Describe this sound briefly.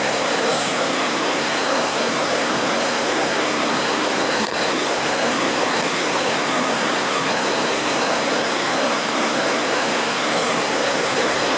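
Shallow mountain stream rushing steadily over a stony bed and a small riffle.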